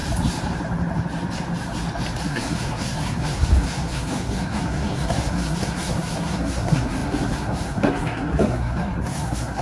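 Banana leaves crinkling and rustling as a monkey's hands pick at a leaf-wrapped cake in a bowl, with a soft bump about three and a half seconds in.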